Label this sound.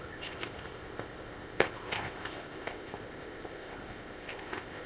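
outdoor ambience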